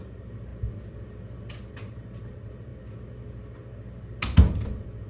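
Handling noises: a few light taps and one louder knock a little before four and a half seconds in, over a steady low hum.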